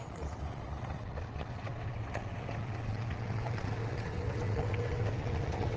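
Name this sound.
river water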